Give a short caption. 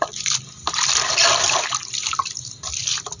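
Water splashing and sloshing in a plastic basin as shredded cabbage is stirred and squeezed by hand to wash it, in irregular splashes.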